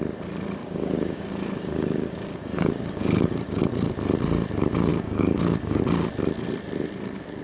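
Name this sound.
cat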